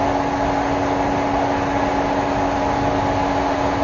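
Steady low electrical hum with an even hiss.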